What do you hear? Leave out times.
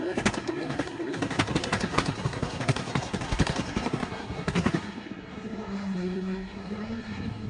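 Tuned car exhausts revved hard in a string of short clips, crackling and popping on the throttle: a Toyota Supra first.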